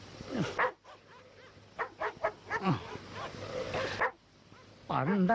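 Dog whimpering and yelping in short calls, two of them sliding steeply down in pitch. A wavering, drawn-out whine starts near the end.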